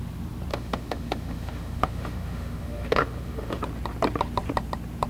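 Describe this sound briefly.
Light clicks and taps of plastic containers and a funnel being handled and set down.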